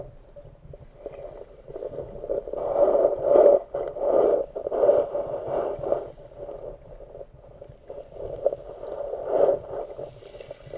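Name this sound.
underwater water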